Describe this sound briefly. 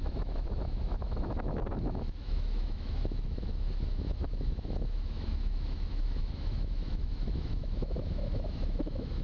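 Wind buffeting the microphone on a moving ferry, over the steady low rumble of the ferry's engine.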